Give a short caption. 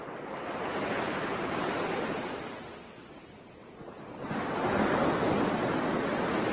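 Sea waves washing ashore.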